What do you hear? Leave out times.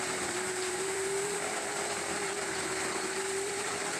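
A wood chipper and a hydraulic excavator running together at working speed while willow branches are fed in: a continuous engine drone with a steady whine that wavers slightly in pitch.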